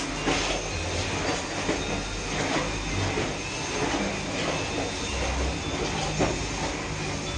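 Cat purring close to the microphone, a low steady rumble.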